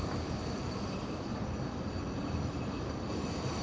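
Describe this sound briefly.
Steady machine hum with an even rushing noise under it, holding at one level throughout.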